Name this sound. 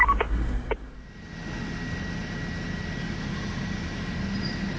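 fire engine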